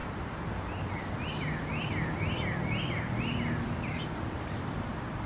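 A songbird singing: a quick run of about eight short, down-slurred whistled notes that starts about a second in and lasts about three seconds, over a faint steady low hum.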